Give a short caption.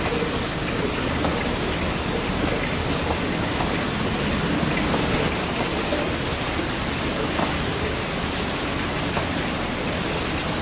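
Heavy rain falling steadily.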